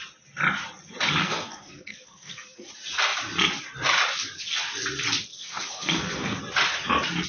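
Domestic boar grunting and slurping as it drinks water squirted from a garden hose into its mouth, in a string of short, irregular bursts.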